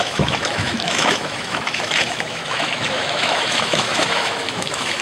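Water splashing and lapping, a steady wash broken by many small, irregular splashes.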